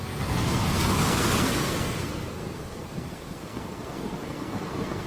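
Sea waves: a rush of water swells in, is loudest for the first couple of seconds, then eases into a steady wash, with wind rumbling on the microphone.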